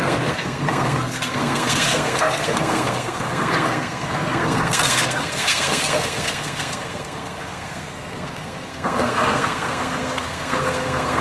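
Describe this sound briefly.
Volvo EC480D excavator working: the diesel engine runs under load, rising and falling as it works, while the bucket scrapes and clatters through dirt and crushed concrete with repeated sharp knocks.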